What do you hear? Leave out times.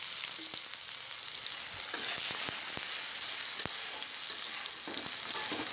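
Sliced onions sizzling steadily in hot oil in a wok, stirred with a spatula that clicks and scrapes against the pan now and then.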